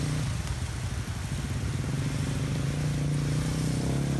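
Motorbike engine running close by with a steady low hum that grows a little louder toward the end, amid street traffic.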